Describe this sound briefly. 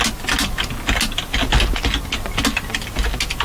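Computer keyboard typing in bursts of quick keystrokes.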